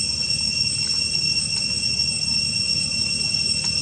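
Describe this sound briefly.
Steady high-pitched insect drone, two unbroken tones, over a low rumble, with a few faint clicks.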